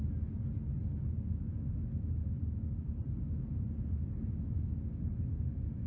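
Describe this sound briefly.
Steady, loud cabin rumble of an Airbus A320-family jetliner climbing after takeoff: jet engines and rushing air heard through the fuselage at a window seat over the wing.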